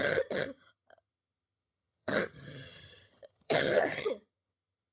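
A person's voice making short, cough-like grunts and huffs, three times: a quick double grunt near the start, a breathy one about two and a half seconds in, and another about four seconds in, with silence between.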